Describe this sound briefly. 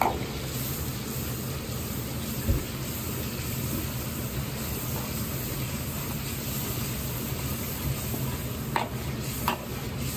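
Metal ladle stirring a simmering minced-pork sauce around an iron wok, the sauce sizzling and slopping, over a steady low rumble.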